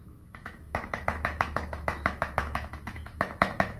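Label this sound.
spice bottle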